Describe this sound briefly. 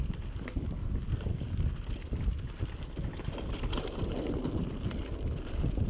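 Btwin Rockrider ST 540S mountain bike riding fast down a dirt and stone forest trail. Wind buffets the helmet or bike-mounted action-camera microphone over the tyres on loose ground, with the bike rattling and knocking in a constant run of sharp clicks as it goes over rocks and roots.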